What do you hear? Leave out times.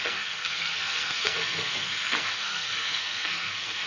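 Raw chicken pieces sizzling in hot oil with garlic, ginger and onion in a stainless steel wok, a steady hiss, while the pieces are stirred and turned.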